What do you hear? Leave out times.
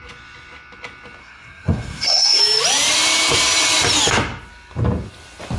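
Cordless drill-driver driving a 1 1/4 inch screw into a wooden corner brace.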